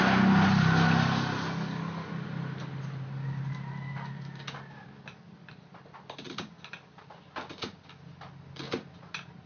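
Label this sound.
hand tool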